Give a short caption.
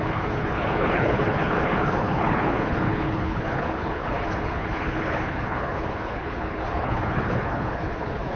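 Airbus A350-900's Rolls-Royce Trent XWB jet engines.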